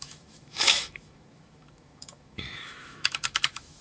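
Typing on a computer keyboard: a quick run of about six keystrokes near the end. A short rushing noise about a second in is the loudest sound.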